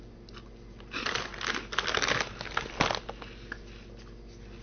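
Snack bag crinkling and rustling as it is handled, for about two seconds starting about a second in, ending with a sharp click.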